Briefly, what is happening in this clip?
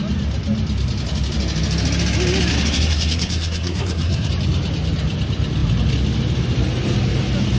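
Engines of vintage Soviet army vehicles, an old truck and GAZ-69 jeeps, running with a steady low rumble as they drive slowly past, with crowd voices over them.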